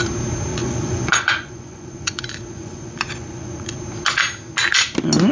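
Small metal lock parts and tweezers being handled and set down on a wooden pin tray: a faint steady hum under scattered light metallic clicks and clinks, the loudest few coming together in the second half.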